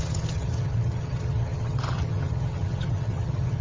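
Seaweed snack being handled and chewed, heard only faintly as a few small clicks and a brief soft rustle about halfway through. Under it runs a steady low hum.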